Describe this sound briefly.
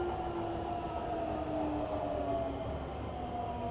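Nagoya Municipal Subway N3000-series train heard from inside the passenger car: running rumble with the traction motor whine, several tones together, falling steadily in pitch as the train slows under braking.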